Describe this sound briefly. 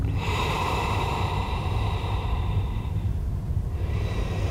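A person's slow, deep breaths, faint.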